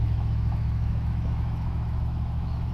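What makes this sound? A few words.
vehicle engine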